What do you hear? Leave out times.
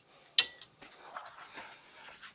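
Soapy wash sponge rubbing and scrubbing over wet car bodywork in short, faint strokes.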